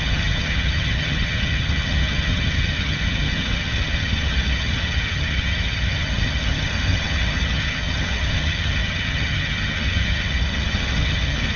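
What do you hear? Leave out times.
1975 Bellanca Decathlon's 150-horsepower Lycoming engine and constant-speed propeller running steadily on the landing approach, with wind rushing past the camera mounted outside on the wing strut.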